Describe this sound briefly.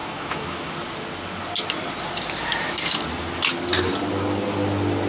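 Craft knife cutting a decal sheet on a board.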